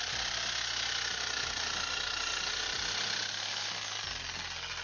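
Crafix electric reciprocating saw running at full speed, its new blade sawing through a thick bamboo pole with a loud, steady rasp. The sound eases slightly in the last second or two as the cut finishes.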